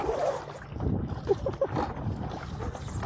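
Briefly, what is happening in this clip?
Wind buffeting the microphone.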